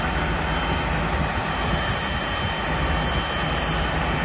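Diesel engine of a grab lorry running steadily, driving its hydraulic crane as the arm and grab are moved. A low, even hum.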